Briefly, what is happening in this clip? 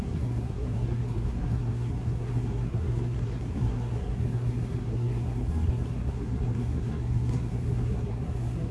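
City bus engine idling steadily, heard inside the cabin as a low, even hum while the bus waits in traffic.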